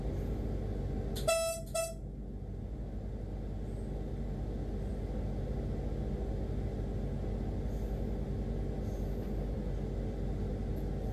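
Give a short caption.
Steady low drone of a CRRC QSY diesel-electric locomotive running, heard from its cab.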